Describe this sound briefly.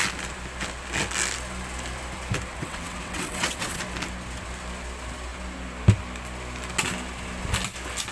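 A quilted black handbag being handled and shifted on a tabletop: scattered rustles, light knocks and clicks.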